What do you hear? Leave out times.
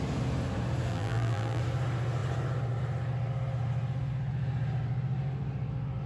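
Metrolink commuter train's horn giving a short blast.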